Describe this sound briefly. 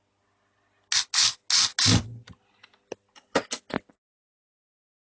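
Handling noise from an opened smartphone being reassembled.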